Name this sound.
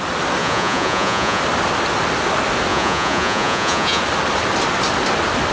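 stream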